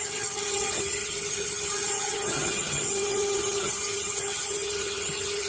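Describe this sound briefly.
Handheld rotary tool's small high-speed motor running with a steady whine, its bit grinding and shaping PVC pipe plastic.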